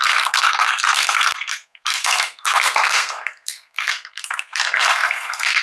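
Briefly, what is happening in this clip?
Packaging being handled: plastic wrap crinkling and a fabric sleeve rustling, in a string of short bursts with brief silences between.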